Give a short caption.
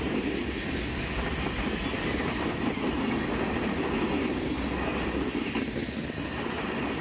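Railroad tank cars of a freight train rolling past close by: steady rumble and clatter of steel wheels on the rails.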